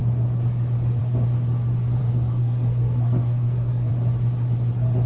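A steady low hum that does not change, with faint soft sounds every couple of seconds above it.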